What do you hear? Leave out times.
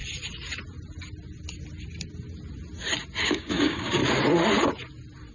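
Hands handling watch packaging in short bursts: a fabric pouch and a paper booklet rustling, and card and paper scraping against a cardboard presentation box, with several sharp taps.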